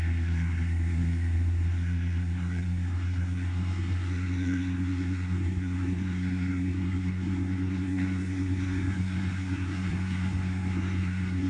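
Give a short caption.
Road vehicle's engine running steadily at cruising speed with road noise.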